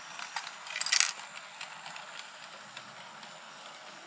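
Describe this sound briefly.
Hornby OO-gauge GWR 0-4-0 tank locomotive and coaches running around a model railway: a faint steady running noise with a few sharp clicks.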